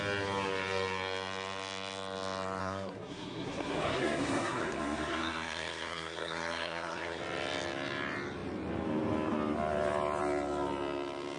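Several racing sport motorcycles running at high revs, their engine notes overlapping and rising and falling in pitch and loudness as the bikes pass close by, about three swells in all.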